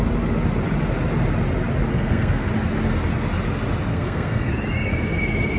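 Heavy diesel engines of tractors and trucks running steadily close by, a continuous low rumble. A thin, high steady tone joins in for about the last second.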